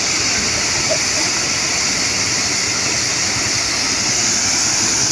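Fast-flowing river rushing steadily, an even wash of water noise.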